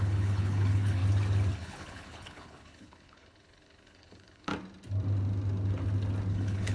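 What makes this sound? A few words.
washing machine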